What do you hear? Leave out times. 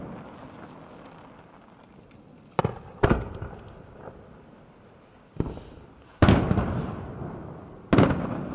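Aerial firework shells at a Japanese fireworks display bursting with about ten sharp booms at irregular intervals. Each boom trails off into a rolling echo.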